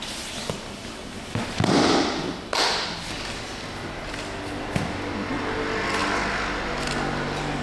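Bodies rolling onto a padded grappling mat: a few sharp slaps and thuds, the loudest about one and a half seconds in, followed by a short scuff of skin and clothing sliding on the mat.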